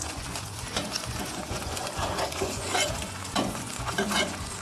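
Sunny-side-up eggs sizzling in a cast-iron griddle pan, with a few sharp clicks and scrapes of a metal spatula against the pan.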